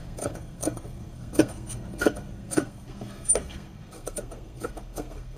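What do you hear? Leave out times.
Large tailoring shears cutting through cloth.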